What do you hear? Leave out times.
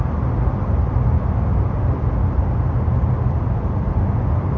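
Steady low rumble of road traffic, with no single vehicle passing distinctly.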